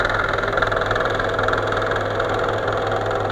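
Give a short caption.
Scroll saw running and cutting through a sheet of Kydex thermoplastic: a loud, steady machine noise with a steady whine.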